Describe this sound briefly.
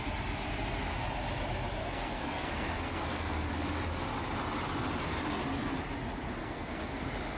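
Heavy diesel truck engine running amid road traffic.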